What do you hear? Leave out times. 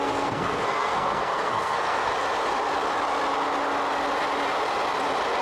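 Express train's horn sounding a long blast, a brief break.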